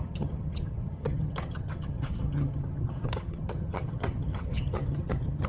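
A person biting and chewing food, with irregular crisp, crunching clicks.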